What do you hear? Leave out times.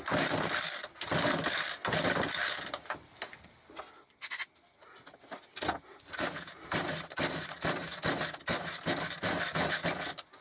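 Small two-stroke engine of a Sabre petrol hedge trimmer being yanked over again and again on its recoil starter.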